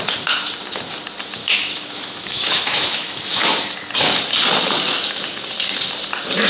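Two Soft Coated Wheaten Terrier puppies playing on a tile floor, tugging a rope toy: claws scrabbling and pattering on the tiles, a few sharp clicks, and small puppy play noises in irregular bursts.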